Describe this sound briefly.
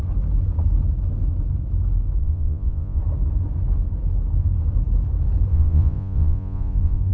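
Car cabin road noise while driving on a gravel road.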